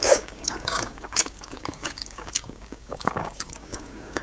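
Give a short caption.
Close-miked eating: chewing and wet mouth sounds of soft, saucy food taken from a spoon, with many small clicks and smacks.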